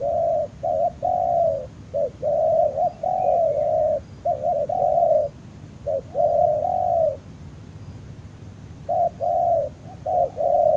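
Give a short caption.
Spotted dove calls: short, mid-pitched coos repeated almost without a break, in quick runs with a few short pauses. The calls stand in for a live decoy bird, used to lure wild doves.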